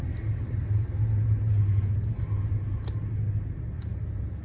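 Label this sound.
rumble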